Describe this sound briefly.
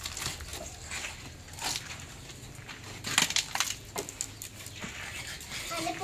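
Scattered short scrapes and taps of a mason's trowel spreading cement plaster along the top of a brick wall, with brief faint voices now and then.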